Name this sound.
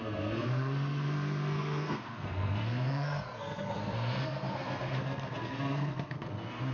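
truck engine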